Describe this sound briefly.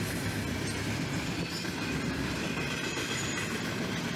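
Intermodal freight train rolling steadily past: a continuous rumble of steel wheels on rail with clicking over the rail joints and thin, high wheel-squeal tones that come and go.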